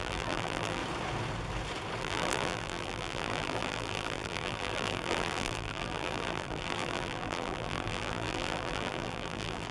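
Heavy rain drumming on a moving car's roof and windscreen, heard from inside the car, over the low rumble of the car on a wet road. Near the end the low rumble gets louder and uneven.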